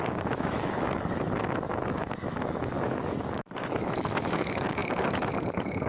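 Strong gusting wind buffeting the phone's microphone with a dense, rough rushing noise. It cuts out for an instant about three and a half seconds in, then carries on just as loud.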